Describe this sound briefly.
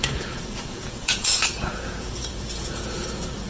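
Flat screwdriver prying at a car alternator's voltage regulator and brush holder: metal scraping with scattered sharp clicks and knocks.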